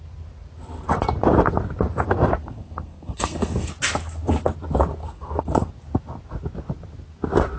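Handling noise: an irregular run of plastic knocks and clicks, loudest in the first half, with one sharp knock near the end, as the fish finder and its mount are handled.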